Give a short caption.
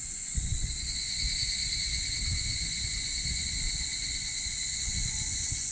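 Steady shrill chorus of insects, several high drones layered together.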